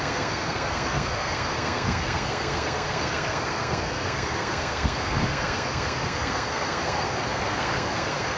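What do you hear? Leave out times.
Shallow river water running and rippling over rocks: a steady rushing.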